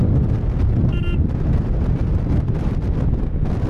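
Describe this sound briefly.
Loud wind rumble buffeting a helmet-mounted microphone on a moving motorcycle.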